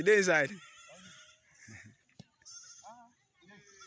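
A loud shout with a wavering, bleat-like pitch in the first second, then fainter short calls and a single sharp knock midway.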